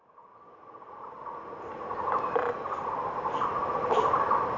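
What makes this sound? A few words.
insects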